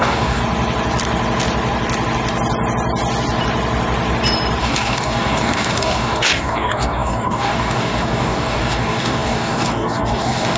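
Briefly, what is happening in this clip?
Steady hum of running machinery with several constant tones.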